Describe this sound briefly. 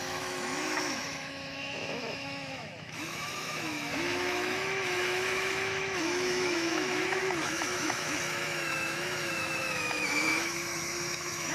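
Small electric motors of a remote-control toy excavator whining in short runs as the boom, bucket and turntable move, each run gliding up in pitch as it starts and down as it stops.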